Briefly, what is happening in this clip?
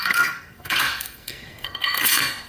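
Steel clutch plates and friction discs of a TH400 transmission's direct clutch drum clinking and clattering as they are handled and stacked into the drum.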